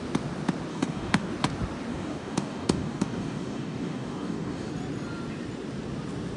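Wind and sea surf as a steady rush, broken in the first half by a quick run of about ten sharp clicks, about three a second, that stop a little past the middle.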